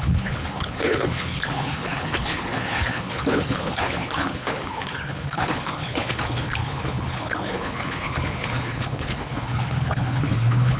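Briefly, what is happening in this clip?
Close-up mouth sounds of a man eating chicken curry and rice by hand.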